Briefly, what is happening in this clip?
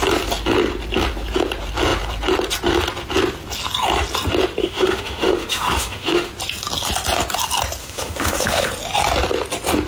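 Hard clear ice being bitten and crunched between the teeth, close to the microphone: a rapid, continuous run of crisp crunches with no break.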